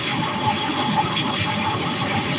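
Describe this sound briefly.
Flexwing microlight trike in cruising flight: the engine and pusher propeller run with a steady drone mixed with wind rush.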